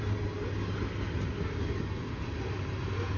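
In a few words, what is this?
freight train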